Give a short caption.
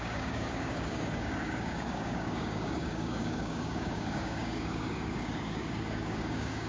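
Suzuki Grand Vitara's engine running under load as the 4x4 pushes through mud and shallow water, its note rising and falling, with the tyres splashing and churning through the mud.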